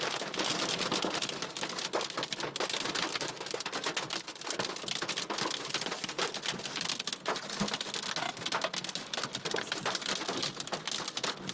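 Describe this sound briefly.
Hailstones pounding a car's windscreen and body, a dense, unbroken clatter of hard impacts. The hail is heavy enough to threaten to smash the windscreen.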